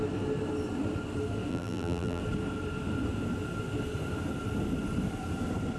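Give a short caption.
Hanshin Railway commuter train rolling in over station pointwork, its wheels clattering and rumbling steadily.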